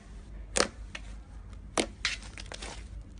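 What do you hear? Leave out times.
Soft butter slime being squeezed, folded and stretched by hand.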